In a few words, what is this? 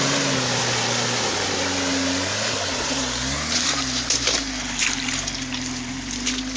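off-road vehicle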